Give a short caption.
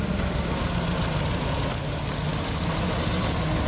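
Engine of a ride-on miniature train locomotive running steadily under a driver.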